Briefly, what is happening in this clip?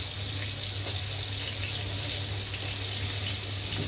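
Breaded pork chops sizzling steadily in hot oil in a frying pan, an even high hiss with a steady low hum underneath.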